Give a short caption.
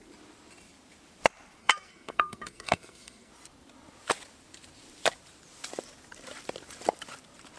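Batoning kindling: a wooden baton strikes the back of a knife blade, driving it down through a thin stick on a wooden chopping stump. Sharp, irregularly spaced wooden knocks, around eight of them.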